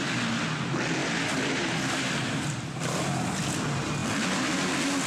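Motocross motorcycle engines revving up and down on a supercross track, their pitch rising and falling over a steady rushing noise.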